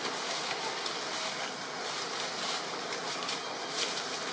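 Steady outdoor forest background of insects buzzing, an even hiss with no distinct calls or knocks standing out.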